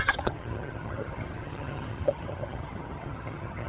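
Small die-cast toy bus pushed over a stone pool edge with a few light clicks, then a single short plop as it drops into the pool water a little past two seconds in, over a low steady hum.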